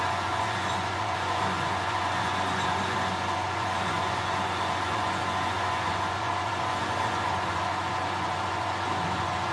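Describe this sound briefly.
Metal lathe running steadily with a hum and several even tones from its motor and drive, the workpiece turning in the chuck while a facing cut is fed by hand on the cross slide.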